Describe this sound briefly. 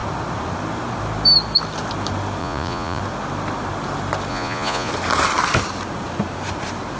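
Motorcycle engine running steadily at low revs.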